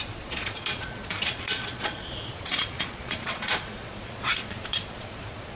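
Small metal camping gear being handled and set up on a little folding table: a run of irregular clicks, clinks and light rattles, some ringing briefly.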